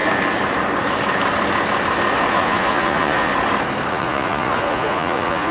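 Road traffic: cars driving past with steady engine and tyre noise, a faint high tone dropping away about three and a half seconds in, after which it is a little quieter.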